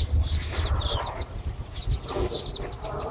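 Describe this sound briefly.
Chicks peeping in short high chirps and a mother hen clucking as they forage, over a steady low rumble.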